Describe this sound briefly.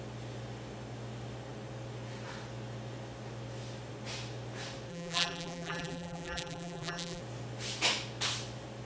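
Steady low hum of a running fan or kitchen appliance.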